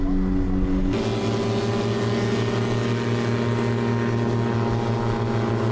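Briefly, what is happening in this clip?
Microlight aircraft's pusher-propeller engine running at a steady drone, its pitch holding even.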